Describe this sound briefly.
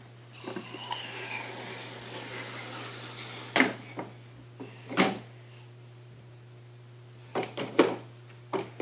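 A plastic ride-on toy car being pushed along by a toddler, giving scattered knocks and clatters at irregular intervals as it bumps and rattles.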